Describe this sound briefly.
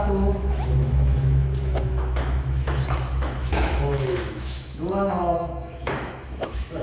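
Doubles table tennis rallies: the plastic ball clicking off paddles and the table in quick, irregular strokes, with players' voices between points.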